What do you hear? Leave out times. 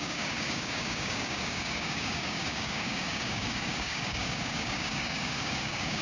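Steady rush of a waterfall pouring into a plunge pool.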